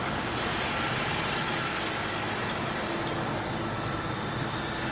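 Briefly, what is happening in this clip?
A line of heavy diesel trucks driving past one after another: a steady low engine drone with tyre noise that swells and fades as each truck goes by.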